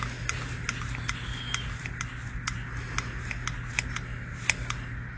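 Hand vacuum pump with gauge being worked to vacuum-test the oil seal of a Detroit Diesel 6-71 piston's wrist pin end caps: a run of faint, light clicks, about four a second, over a steady low hum.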